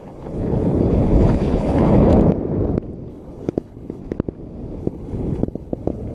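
Wind rushing over the microphone and skis hissing through snow during a fast descent, stopping abruptly about two and a half seconds in. After that, skis sliding slowly with scattered clicks and knocks from the skis and poles.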